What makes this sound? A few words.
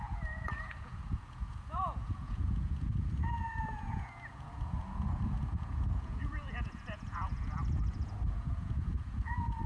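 footsteps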